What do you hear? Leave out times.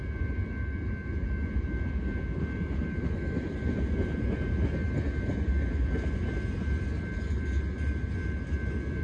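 Freight train cars rolling past close by, a steady rumble of wheels on rail, with a constant high whine held over it.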